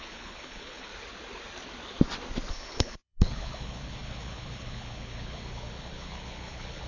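Shallow rocky stream running steadily over stones, with a few sharp clicks about two seconds in. The sound cuts out briefly and returns with a loud pop about three seconds in, after which the water is louder and carries more low rumble.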